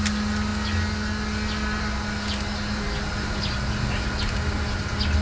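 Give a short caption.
A motor vehicle engine running with a steady hum.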